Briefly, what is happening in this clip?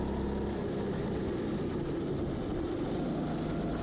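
Go-kart engine running under racing load, its pitch rising and falling repeatedly as the throttle is opened and closed.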